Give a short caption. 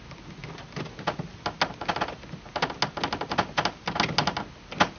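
A screw being driven by hand with a screwdriver into a microwave's sheet-metal vent grille.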